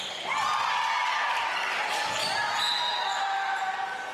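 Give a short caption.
Basketball game in a school gym: a basketball bouncing on the hardwood court, with players and spectators shouting and calling out throughout.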